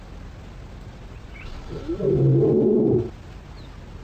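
A lioness gives one low call lasting about a second, starting about two seconds in. It is a hungry mother calling out to the pride.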